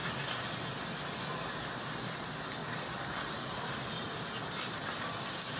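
Steady high-pitched chorus of insects, with faint scattered clicks over it.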